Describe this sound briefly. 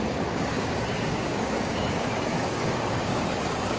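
Stream water flowing in a steady rush.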